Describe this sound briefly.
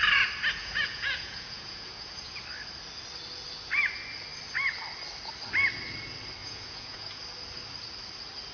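Birds calling in short runs of quick, sharp notes, several times over, above a steady high-pitched whine.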